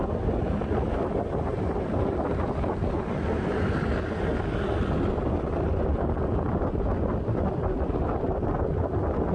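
Loud wind buffeting the microphone of a moving motor scooter, with the scooter's engine and road noise running steadily underneath.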